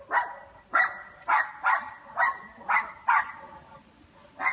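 A dog barking repeatedly: about eight sharp barks roughly half a second apart, with a short pause before the last.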